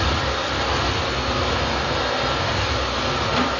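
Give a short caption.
2008 Dyson DC25 Animal upright vacuum cleaner running on a vinyl floor, a steady rush with a constant high whine.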